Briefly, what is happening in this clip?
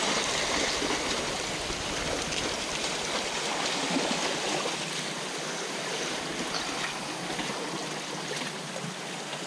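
Sea waves washing and splashing among the boulders of a rock breakwater, a steady rushing wash.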